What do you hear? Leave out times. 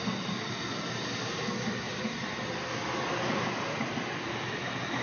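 N700S Shinkansen train accelerating away from a standstill, its electric traction motors and inverters giving a whine that climbs in pitch over the rumble of wheels on rail.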